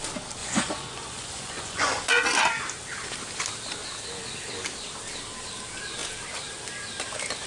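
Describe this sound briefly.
Steel cleaver chopping green herbs on a round wooden chopping block.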